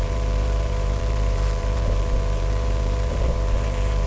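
Steady electrical mains hum with a ladder of overtones, picked up by the recording setup, with a few faint short ticks.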